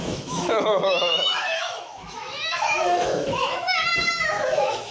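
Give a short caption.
Several young children playing together, chattering and calling out in high voices throughout.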